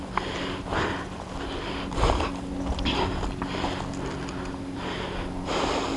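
Close-up breathing of the camera wearer, with sniffs through the nose coming about once a second, over a faint steady hum.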